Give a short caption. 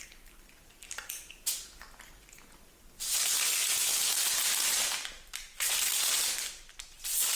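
A cat crunching dry kibble in small scattered clicks.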